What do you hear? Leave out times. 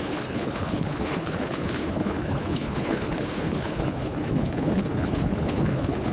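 Heavy rain pelting a car's windshield and roof, heard from inside the cabin as a dense patter of hits, over the low hum of the car driving.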